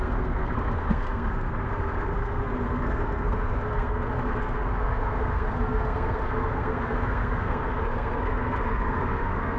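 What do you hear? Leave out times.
A 48 V, 2500 W electric kick scooter being ridden at speed: steady rushing noise of wind and tyres on asphalt, with a faint motor whine that climbs slowly in pitch as the scooter gathers speed.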